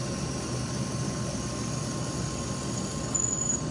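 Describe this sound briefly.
A drill press running and boring holes in wooden frame parts, with a dust-collection hose on the bit.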